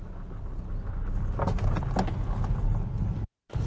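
A car's engine running as the BMW X1 moves off, a steady low rumble that grows slightly louder, with a few light crackles. It cuts off suddenly near the end.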